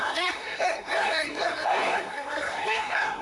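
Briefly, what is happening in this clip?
Many voices talking over one another: crowd chatter around a boxing ring.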